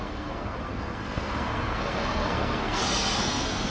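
Iyotetsu streetcar No. 68 standing at a tram stop over a steady low rumble of street traffic. About three seconds in, a loud, high-pitched hiss with a thin whine in it starts suddenly from the tram and lasts about a second.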